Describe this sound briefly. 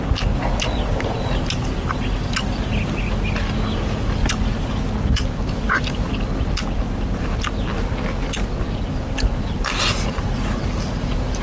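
A person eating and chewing, with sharp wet mouth clicks and lip smacks at irregular intervals.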